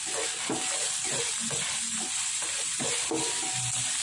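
Chopped onion sizzling in hot oil in a nonstick pan, stirred with a plastic spatula that knocks and scrapes against the pan; the loudest knock comes a little past three seconds in.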